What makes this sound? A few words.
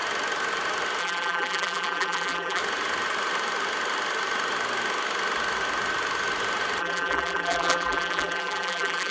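drone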